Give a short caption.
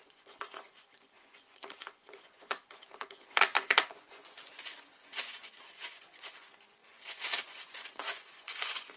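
Hands rubbing a ground spice mix into raw beef pieces in a glass bowl.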